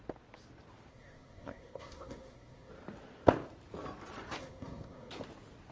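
Scattered footsteps and rustling on a debris-covered floor, with several small knocks and one sharp knock about three seconds in, the loudest sound.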